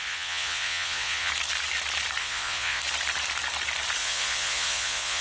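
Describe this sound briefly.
Pomfret deep-frying in hot oil in an iron kadai: a steady sizzling hiss with fine crackling.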